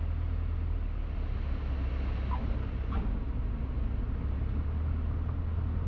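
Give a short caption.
Cessna 152's Lycoming four-cylinder engine and propeller, heard from inside the cabin, running steadily.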